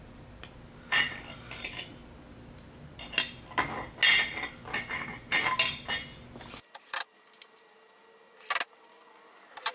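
Light metallic clinks and rattles as a metal camper trim strip is handled and pressed onto an edge. About six seconds in, the background hiss drops away suddenly, and a few separate sharp clicks follow as a cordless drill is worked on the trim.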